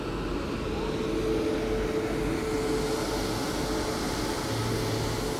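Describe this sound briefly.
Steady drone of a standing electric locomotive, its blowers running, with a constant hum tone under it.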